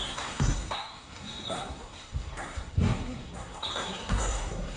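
Table tennis between points: a few sharp knocks from the celluloid ball bouncing, and short high squeaks of the players' shoes on the sports-hall floor.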